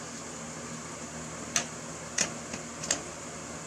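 Three sharp metallic taps about two-thirds of a second apart as a screwdriver works at the axle hub of a riding mower wheel, over a steady low hum.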